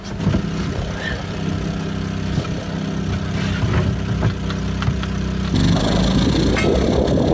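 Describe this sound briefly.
Scattered clicks, knocks and rustles of a boat's bimini canvas, frame and lines being handled, over a steady low hum.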